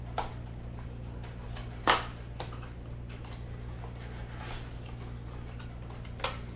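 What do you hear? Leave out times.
Cardboard box being opened by hand: a few short scrapes and snaps of card as the flaps are pulled and the inner box slid out.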